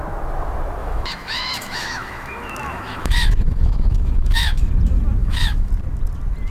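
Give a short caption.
Harsh bird calls.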